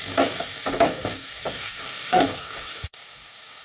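Plastic slotted spatula stirring vegetables in an aluminium pot, with three sharper scrapes and knocks against the pot over a soft frying sizzle. The sound drops away suddenly about three seconds in.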